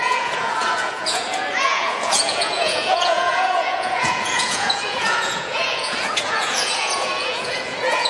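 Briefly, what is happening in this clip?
Basketball game in an echoing gym: a ball being dribbled on the hardwood floor, mixed with people talking and calling out throughout.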